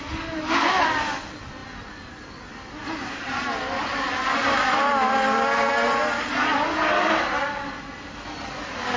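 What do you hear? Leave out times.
Quadcopter's four Avroto 770kv brushless motors and propellers whining on a 4S battery, the pitch rising and falling as the throttle changes. There are several loud surges where the pitch climbs sharply, between quieter steadier hovering stretches.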